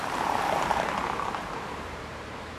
Sound effects > Vehicles
Car tyres on cobbled street
The rippling sound of tyres as cars drive past on a cobbled road. Recorded in Oaxaca, Mexico, on a hand-held Zoom H2 in July 2023.